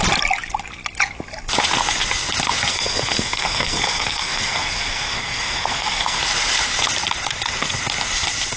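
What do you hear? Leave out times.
Water splashing and sloshing in loud irregular bursts around the submerged wakeboarder, with bubbling between them.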